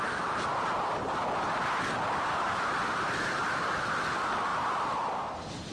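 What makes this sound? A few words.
wind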